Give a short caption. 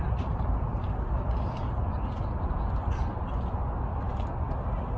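Steady low rumble of outdoor background noise, with a few faint sharp clicks.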